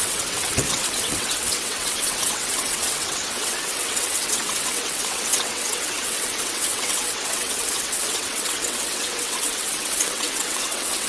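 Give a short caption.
Steady rain falling.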